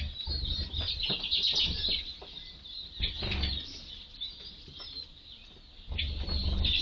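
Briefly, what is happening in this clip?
A small flock of Eurasian siskins and common redpolls twittering with rapid high chirps, in bouts that swell and fade, mixed with wing flutters as birds fly to and from the feeder.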